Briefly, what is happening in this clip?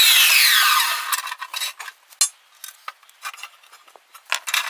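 Abrasive cut-off saw (chop saw) grinding through metal pipe, throwing sparks.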